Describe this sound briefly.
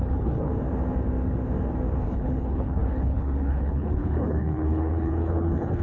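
Kawasaki Ninja 250R's parallel-twin engine running while the bike is ridden, heard from on the bike.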